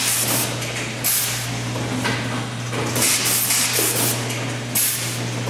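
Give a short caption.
Automated grommet dial-table assembly machine running its cycle.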